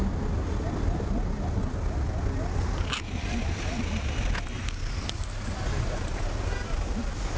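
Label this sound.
street ambience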